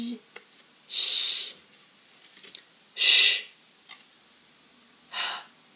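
A woman's voice demonstrating Swedish consonants in isolation: a brief voiced "j" at the start, then three separate hissing fricatives about two seconds apart, the middle one the retroflex "sh" sound ʂ.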